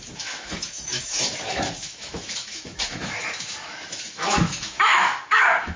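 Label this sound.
dog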